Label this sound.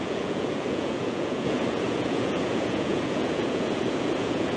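river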